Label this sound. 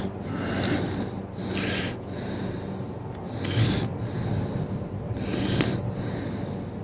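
breathing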